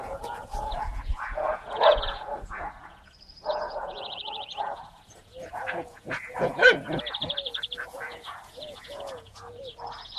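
Dogs romping on grass, with panting and scuffling, and one loud bark about six and a half seconds in. Songbirds trill repeatedly in the background, and a run of short, evenly repeated low calls is heard in the second half.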